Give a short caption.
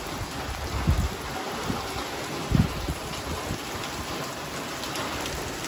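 Steady rain falling on a wet street, an even hiss.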